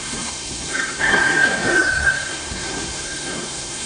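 A rooster crowing once: a drawn-out call that starts about a second in and trails off fainter near the end.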